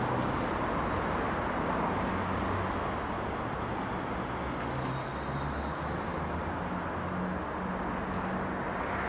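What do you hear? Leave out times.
Street traffic noise.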